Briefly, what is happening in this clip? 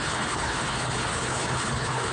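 Mahindra Erkunt 110 hp tractor's diesel engine running under load, pulling a rotary tiller through dry soil, with the steady churning of the tiller mixed in.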